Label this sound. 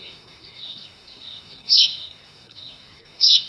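bird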